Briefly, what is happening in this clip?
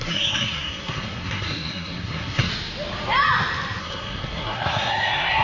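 Indoor volleyball play on a hardwood gym floor: the ball being struck and bouncing, sneakers squeaking, and players calling out, all echoing in a large hall over a steady low rumble.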